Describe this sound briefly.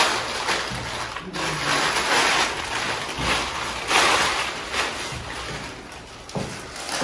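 Plastic sheeting rustling and crinkling as it is handled, in irregular surges.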